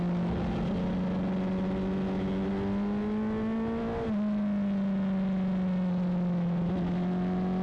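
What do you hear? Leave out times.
Onboard sound of a Honda SC77 CBR1000RR's inline-four engine on track with wind rush. The engine note sweeps down and back up in long glides as the throttle is closed and opened.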